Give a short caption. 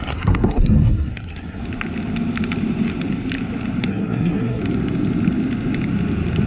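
Muffled underwater ambience picked up by a submerged camera.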